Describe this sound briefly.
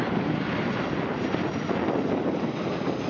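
Boeing 737 jet on landing approach with gear down, passing overhead.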